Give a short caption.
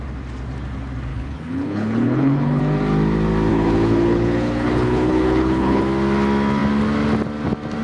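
Yamaha 70 hp outboard motor opened up.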